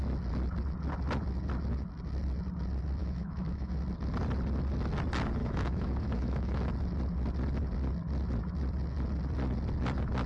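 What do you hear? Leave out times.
Low, steady rumble of a vehicle in motion heard from inside, with some wind buffeting on the microphone.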